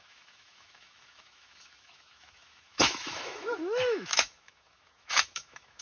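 A single shot from a Schmidt-Rubin G1911 rifle in 7.5×55mm Swiss, about two and a half seconds in, with a short rising-and-falling tone just after it. Then the long straight-pull bolt is cycled, back and home, in a few sharp metallic clicks.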